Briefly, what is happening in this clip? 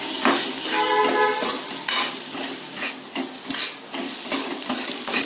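Sliced onions and powdered spices sizzling in hot oil in a kadai, with a metal spatula scraping and knocking against the pan as they are stirred together.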